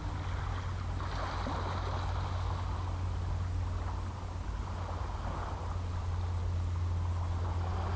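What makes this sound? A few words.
aircraft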